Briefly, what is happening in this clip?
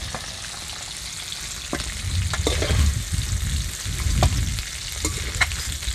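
Broken fish heads sizzling in hot oil in an aluminium wok, with a metal slotted spatula scraping and clinking as the pieces are stirred and lifted out onto a steel plate.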